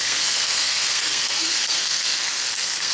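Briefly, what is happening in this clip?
Freshly added chopped tomatoes, onion, garlic and green chillies sizzling in oil in a frying pan: a steady frying hiss as the vegetables are sautéed.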